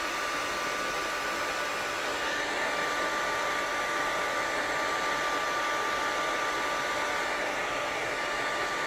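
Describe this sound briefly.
Handheld hair dryer with a diffuser attachment running steadily while drying wet curly hair.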